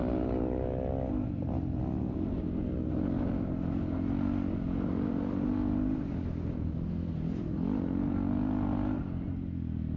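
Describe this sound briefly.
Yamaha WR155's single-cylinder four-stroke engine being ridden hard off-road, its revs rising and falling continually with the throttle, with occasional knocks and clatter from the bike.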